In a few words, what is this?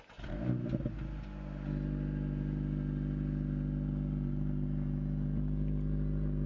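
car engine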